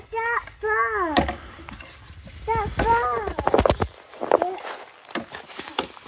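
A young child's short, high-pitched utterances, then a cluster of sharp clattering knocks a little under four seconds in, with a few lighter knocks after: plastic snow shovels striking and scraping on the paved drive.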